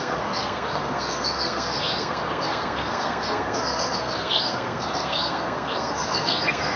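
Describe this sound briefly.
Dawn chorus of many birds chirping: a steady run of short, quick, falling chirps over a constant background hiss.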